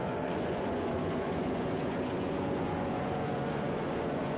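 Aircraft engine noise, a loud steady drone with no letup, laid over gun-camera footage of a strike run.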